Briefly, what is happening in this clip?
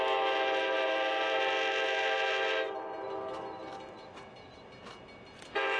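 Diesel locomotive air horn on an approaching train, sounding two long blasts, a short one and a final long one: the long-long-short-long grade-crossing signal. It grows louder as the train nears, and the rumble and clatter of wheels on rail builds under the last blast.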